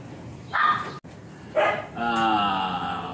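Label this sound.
dog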